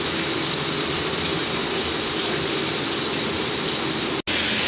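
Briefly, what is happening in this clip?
Handheld shower head spraying water.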